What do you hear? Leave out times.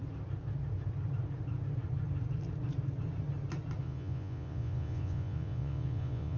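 Steady low hum that runs without change.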